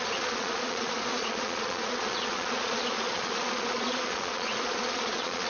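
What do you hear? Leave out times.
A honeybee swarm humming steadily around its cluster in the tree and over an open hive box.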